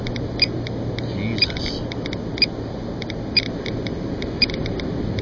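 GQ GMC-300E Geiger–Müller counter clicking irregularly, a short sharp pip for each detected count, a few each second. The count rate is elevated, around 500 counts per minute, the sign of a radiation hot spot in the sand.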